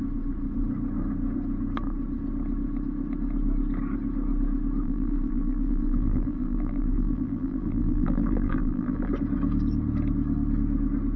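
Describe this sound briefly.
Off-road 4x4's engine running steadily, a low, even rumble.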